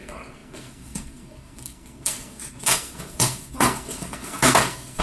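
Cardboard hobby boxes of trading cards being taken out of a cardboard master case and set down on a stack: a run of six or seven sharp knocks, starting about two and a half seconds in.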